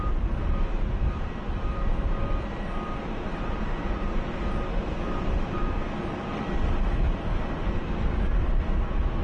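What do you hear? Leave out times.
Steady jet-engine whine and rumble of an airliner on the apron, with a low rumble that comes and goes.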